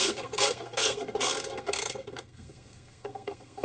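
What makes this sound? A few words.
socket wrench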